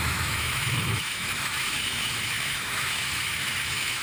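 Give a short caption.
Freefall wind rushing over a helmet-mounted camera's microphone, a loud rushing with low buffeting rumble.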